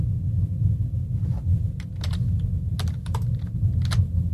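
About eight irregular, sharp clicks of computer keys being pressed, over a steady low hum.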